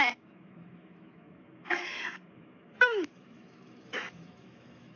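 A few short wordless vocal sounds, two of them brief calls falling in pitch and one a breathy burst, separated by quiet gaps.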